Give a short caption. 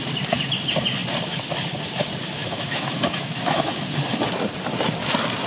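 Footsteps on a forest trail.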